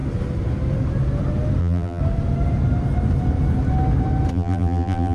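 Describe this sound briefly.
Boeing 787-8 jet engines spooling up, heard from inside the cabin.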